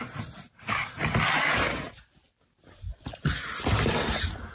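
Rustling and crinkling of crumpled paper being handled, in two stretches of about a second each with a short silent gap between.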